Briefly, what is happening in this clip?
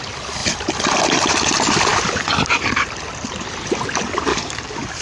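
American Bully dog panting in rhythmic bouts while wading in shallow water.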